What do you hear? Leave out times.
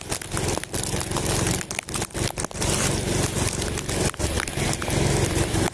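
Wind and road noise on a motorbike-mounted camera microphone while riding on a wet road, crackling and cutting out in many short gaps, with the bike's engine running low underneath.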